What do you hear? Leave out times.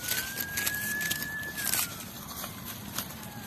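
A siren wailing in slow cycles. Each cycle rises quickly to a high pitch, holds briefly.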